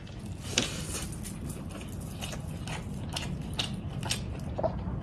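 A person chewing a mouthful of rice and chicken eaten by hand, with faint, irregular wet clicks and smacks of the mouth.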